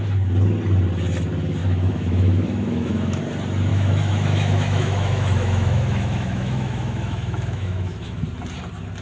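A motor vehicle engine running, a steady low hum that eases off slightly near the end.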